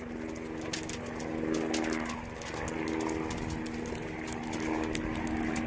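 A steady motor drone made of several held tones, with scattered sharp crackles over it.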